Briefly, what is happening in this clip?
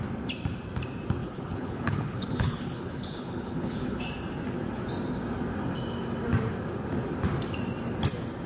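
A basketball bouncing on a hardwood-style gym court in a large hall, with irregular sharp knocks. Many short, high squeaks from players' sneakers on the floor come between the bounces.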